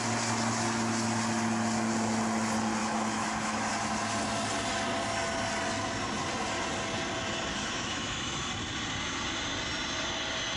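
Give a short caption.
A Pilatus PC-12/45's single Pratt & Whitney PT6A turboprop at takeoff power during the takeoff roll, liftoff and climb-out: a steady propeller drone with a turbine whine.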